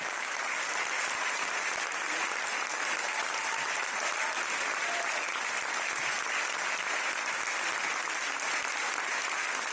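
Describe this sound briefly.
Large theatre audience applauding steadily, a dense patter of many hands clapping, with a few faint voices calling out among it.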